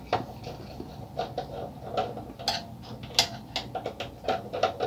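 Screwdriver working a screw on the side frame of a Canon LBP2900 / HP LaserJet 1020-type laser printer: a run of small, irregular clicks and taps of metal and plastic that stops about four and a half seconds in.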